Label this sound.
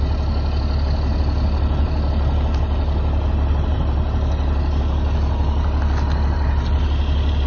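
engine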